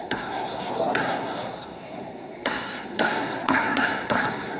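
Chalk writing on a blackboard: about six sharp taps as the chalk strikes the board, with a faint scratch of the strokes between them.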